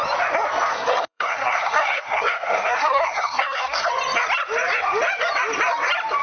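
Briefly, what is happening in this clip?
Many kennelled dogs barking and yelping at once in a dense, unbroken chorus.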